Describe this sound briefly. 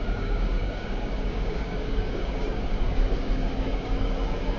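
London Underground Central line 1992-stock train running, heard from inside the carriage.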